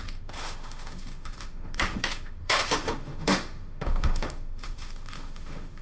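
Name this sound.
pack wrapper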